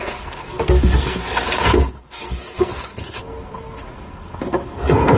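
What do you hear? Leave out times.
Plastic bags of fruit rustling and bumping as they are packed into a plastic refrigerator crisper drawer.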